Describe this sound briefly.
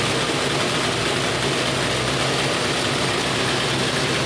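IAME Leopard 125cc two-stroke kart engine idling steadily.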